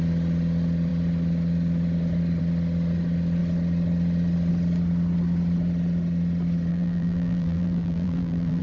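Datsun Fairlady Roadster's rebuilt R16 four-cylinder engine running at steady revs while cruising, heard from inside the car.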